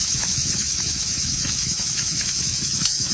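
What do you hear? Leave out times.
Campfire burning: a steady low rush of flames with scattered sharp crackles and pops from the burning wood.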